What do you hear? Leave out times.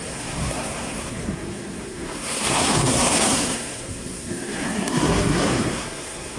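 Small waves breaking and washing up a sandy beach.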